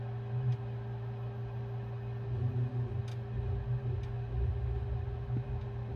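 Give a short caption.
Ender 3 S1 Pro 3D printer's stepper motors whirring in short, irregular moves as its pen plotter attachment draws with a marker on copper-clad board, over a steady hum, with a few faint clicks.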